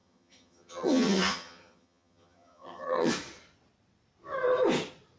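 A man's forceful exhalations with effort, each a short groan falling in pitch, timed to his dumbbell reps: three, a second and a half to two seconds apart.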